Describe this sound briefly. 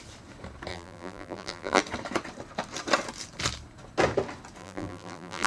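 Plastic shrink-wrap on a trading-card box crinkling and tearing as it is stripped off by hand, in irregular crackles.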